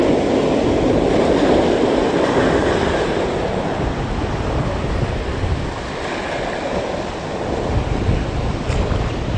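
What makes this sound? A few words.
surf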